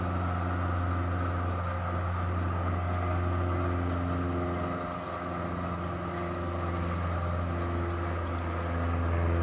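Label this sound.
helicopter tug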